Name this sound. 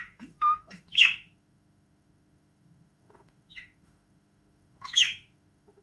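budgerigar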